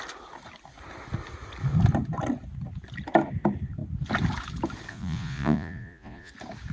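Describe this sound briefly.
Wading in rubber boots through shallow, stony water while hauling a loaded canoe: irregular splashing and sloshing, with sharp knocks and scrapes as the canoe and paddle meet the rocks.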